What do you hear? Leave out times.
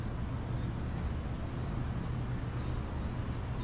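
Road traffic along a city street: steady noise of vehicles running.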